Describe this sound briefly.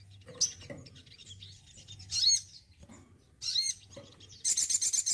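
Male olive-backed sunbird singing.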